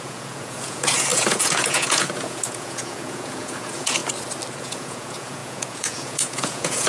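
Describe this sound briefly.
Plastic items and packaging handled during an unboxing: scattered clicks and taps.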